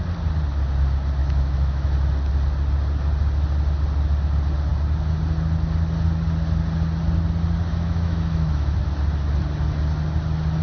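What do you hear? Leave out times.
Military truck engine running under load, a steady low drone that steps up and down in pitch several times, over the hiss of tyres ploughing through floodwater.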